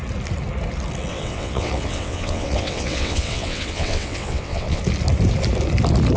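Wind buffeting the microphone of a moving bicycle, a low rumble that grows louder over the last couple of seconds.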